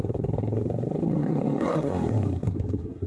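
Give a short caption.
A 2004 Honda CRF150F dirt bike's four-stroke single-cylinder engine with a BBR full exhaust, running at idle with frequent sharp crackles.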